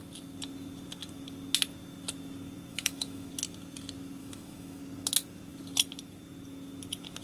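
Light, irregular clicks and taps of a coin-cell battery being handled and fitted into a small plastic key fob, a few of them in quick pairs, over a steady low hum.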